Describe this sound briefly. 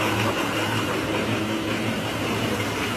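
Rotary veneer-peeling lathe and workshop machinery running steadily.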